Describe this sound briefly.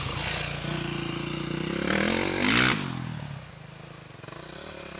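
Dirt bike engine revving hard as it rides past and up a steep shale hill climb.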